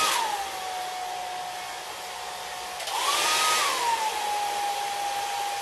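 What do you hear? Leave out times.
Handheld hair dryer blowing on its cool shot, unheated air.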